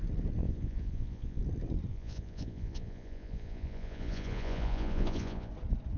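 Mountain bike rolling fast down a dirt track, with a steady low rumble of wind on the camera and several sharp clicks. A white Mahindra Bolero SUV's engine passes close by about two-thirds of the way in.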